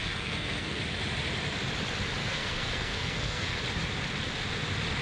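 Steady rushing noise of wind blowing across the microphone, with an unsteady rumble underneath.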